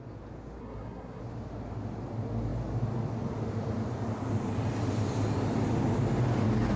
St. Gallen (CH), bus traffic
market place, bus station.
recorded june 27th, 2008, around 10 p. m.
project: "hasenbrot - a private sound diary"
Saint Gallen, Switzerland